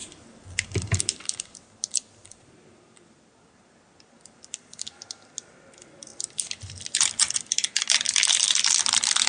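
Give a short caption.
A plastic seal on a squeezable jelly bottle's cap being torn and crinkled by hand. The crackly tearing comes in several bursts.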